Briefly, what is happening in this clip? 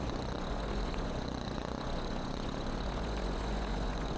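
A nitro glow engine on a 120-size model sport plane runs steadily, heard from just behind its spinning propeller.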